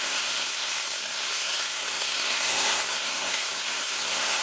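High-voltage electric spark arcing across the spark gap of a pylon insulator string, giving a steady, harsh sizzling buzz.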